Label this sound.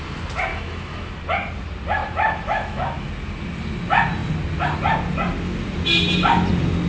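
dog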